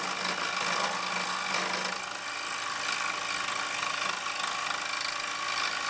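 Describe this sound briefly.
Wood lathe spinning wooden pen blanks on a mandrel while a skew chisel shaves them to final diameter: a steady scraping, rasping cut over the hum of the lathe.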